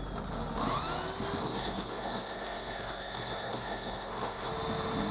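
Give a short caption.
Handheld electric drill boring into a Honda TMX 155 engine block to open up a stripped cylinder-head stud hole.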